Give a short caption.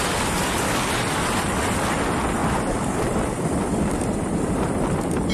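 Wind rushing over the microphone, with road and engine noise, from a motorcycle riding at speed.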